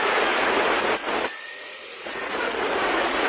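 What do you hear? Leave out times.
Angle grinder with a thin cutting disc slicing through stainless steel tube, a steady grinding hiss.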